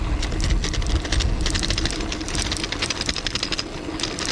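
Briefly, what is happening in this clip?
Gravel bike coasting fast downhill on a dirt trail: the Terravail Rutland 650b × 2.1 tyres crunch and crackle over loose dirt and small stones under heavy wind rumble on the camera's microphone.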